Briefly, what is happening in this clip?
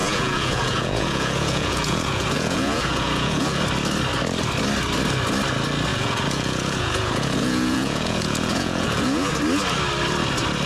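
KTM 250 dirt bike engine ridden hard through tight woods single track. The revs keep rising and falling as the throttle is opened and closed.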